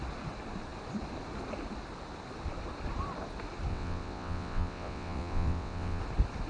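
Wind noise on the microphone: a steady rushing hiss with irregular low thumps, which come more often near the end.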